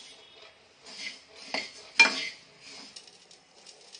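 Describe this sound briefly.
A metal ladle stirring dry coriander seeds in a pan.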